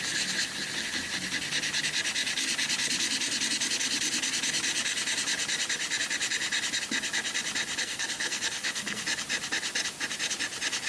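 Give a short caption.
Felt-tip marker scribbling on paper while colouring in solid black. There are short bursts of strokes in the first part.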